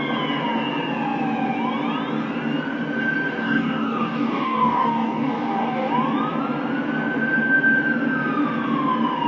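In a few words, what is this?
siren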